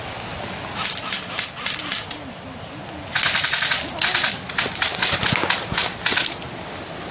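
Airsoft guns firing: a few single shots about a second in, then a rapid run of shots at about three and a half seconds, with more shots following until near the end.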